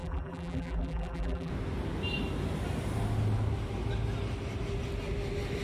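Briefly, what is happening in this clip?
Road traffic heard from a moving vehicle: a steady rumble of engines and tyres as trucks, minibuses and cars pass.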